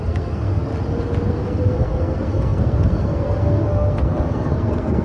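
Golf cart driving along: a steady low rumble of the ride, with a faint whine rising slowly in pitch through the first four seconds or so.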